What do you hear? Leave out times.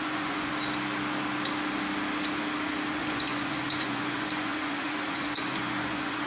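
Light metal clinks and taps as hooks and eye bolts are handled and fitted on a wire mesh weaving machine's frame. They come a few at a time.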